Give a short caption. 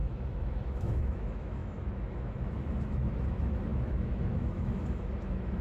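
Road and tyre noise inside a moving car's cabin at highway speed.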